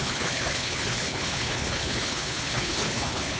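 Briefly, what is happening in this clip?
Indistinct chatter of many people over a steady hiss of background noise, with no one voice standing out.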